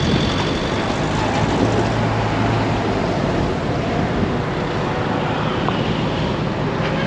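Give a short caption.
Wind and road noise from a moving road vehicle.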